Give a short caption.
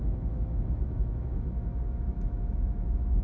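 Scania K360 coach's five-cylinder diesel engine heard from inside the passenger cabin, pulling up through the gears.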